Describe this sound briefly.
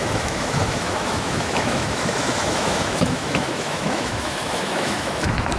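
Steady outdoor wind and lake water washing against the shore.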